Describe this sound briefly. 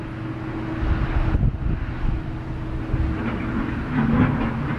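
Airbus A310-300's jet engines running with a steady hum as the airliner approaches to land, mixed with gusty wind rumbling on the microphone.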